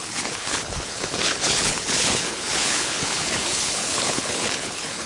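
Hammock fabric and a sleeping bag rustling continuously as they are handled and pushed around inside the hammock, loudest about two seconds in.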